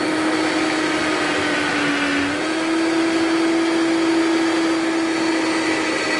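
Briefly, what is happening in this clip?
Vitamix Total Nutrition Center blender running at speed, grinding chopped coconut flesh with water into coconut milk.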